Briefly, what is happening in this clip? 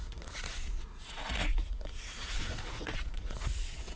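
Pages of a large photobook being turned by hand: paper rustling and swishing.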